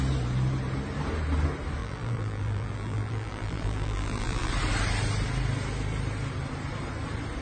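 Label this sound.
car engine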